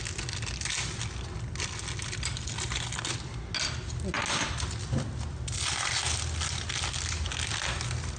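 Clear plastic packaging crinkling and tearing as it is peeled off small camera accessories, in irregular rustles with a few sharp crackles, the loudest about halfway through.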